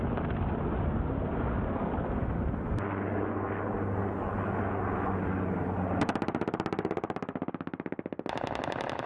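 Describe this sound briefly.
Rapid automatic weapon fire and the blasts of rounds striking the target, over a continuous heavy rumble.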